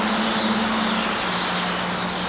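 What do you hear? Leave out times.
Steady outdoor background noise.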